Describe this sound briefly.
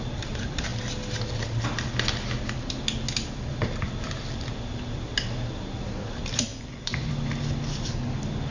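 Light clicks and scraping of a hand clamp being tightened onto a rifle's freshly epoxied Picatinny rail and of pliers on the receiver.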